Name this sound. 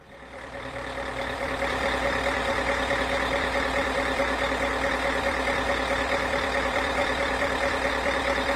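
engine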